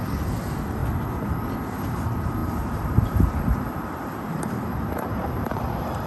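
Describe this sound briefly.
Portland Aerial Tram cabin pulling out of the station: a steady low rumble and hiss from the car and its haul cables.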